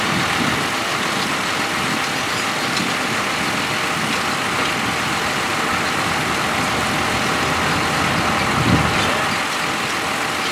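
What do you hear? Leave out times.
Tractor engines running steadily as the tractors pull mounted ploughs through the soil.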